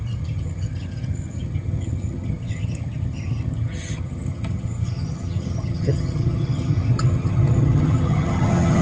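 A motor engine running, getting gradually louder over most of the stretch and loudest near the end, like a vehicle drawing near.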